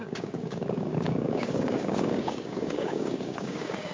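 Skateboard wheels rolling over brick paving under a person's weight: a steady rough rumble with scattered clicks as the wheels cross the paver joints.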